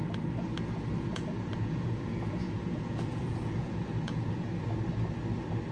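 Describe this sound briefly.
Steady low hum of fish-room aquarium equipment running.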